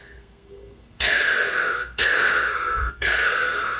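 A person blowing a steady stream of air through pursed lips, cut into separate notes by tongue strokes. Three about-one-second breaths start sharply, one after another, beginning about a second in. This is recorder tonguing practised without the instrument.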